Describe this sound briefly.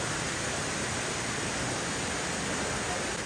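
Steady rush of a waterfall and its cascading creek.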